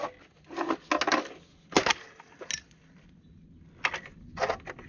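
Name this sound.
hatchet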